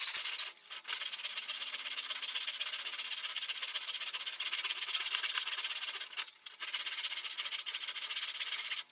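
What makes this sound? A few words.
hand saw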